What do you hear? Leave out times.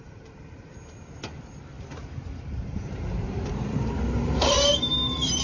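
Rear-loader garbage truck with a McNeilus packer body idling while bags drop into the hopper.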